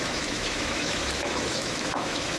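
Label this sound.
frying food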